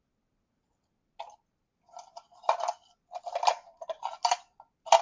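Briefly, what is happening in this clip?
Makita 18-volt cordless drill spinning a bit inside a mower-deck spindle housing's bearing bore, cleaning up an edge so the new bearing will seat.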